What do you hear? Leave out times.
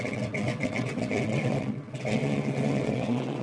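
A loud, raspy car engine running hard under throttle.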